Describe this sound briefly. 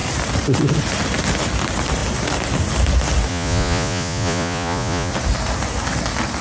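Firework fountains spraying sparks.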